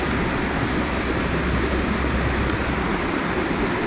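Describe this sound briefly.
River water flowing steadily, with a few short clicks scattered through it.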